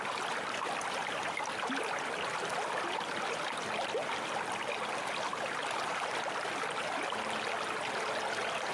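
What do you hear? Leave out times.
Small waterfall: water splashing and trickling steadily, an even rush dotted with many small splashes.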